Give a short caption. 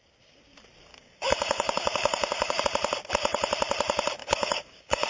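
Cyma AK74M airsoft electric gun firing long full-auto bursts: a fast rattle of the gearbox cycling over a steady motor whine.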